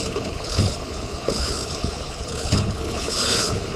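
Wind buffeting the microphone and choppy water splashing past a moving boat's hull, with a low engine running underneath.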